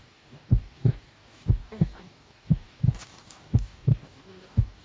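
Footsteps of the person carrying the camera, heard as dull low thumps through the camera body, about two steps a second in an uneven long-short walking rhythm.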